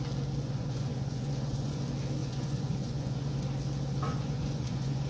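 Eggs frying on an electric griddle: faint sizzling with scattered small pops and crackles, over a steady low hum.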